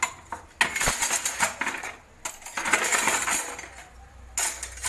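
Stainless steel kitchen utensils (ladles, spoons, a tea strainer) clattering and clinking as they are put back into a plastic utensil tray, in two longer runs of rattling and one short clink near the end.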